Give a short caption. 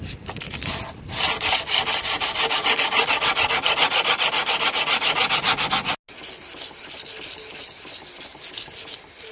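A steel knife blade clamped on a wooden board is scoured by hand with an abrasive, taking the dark scale off the tempered steel. It starts with a few scattered scrapes.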